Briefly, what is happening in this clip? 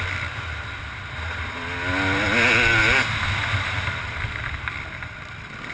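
Yamaha YZ250 two-stroke motocross engine revving hard and shifting up again and again.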